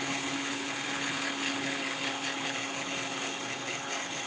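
Electric mixer grinder (mixie) running at full speed, grinding sugar into powder: a steady high motor whine with a hiss of the spinning blade and jar.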